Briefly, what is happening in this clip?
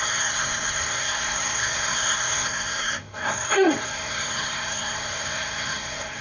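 YSL Rouge Sur Mesure lipstick-making machine whirring steadily as it calibrates its colour cartridges, a small motor hum with several fixed tones.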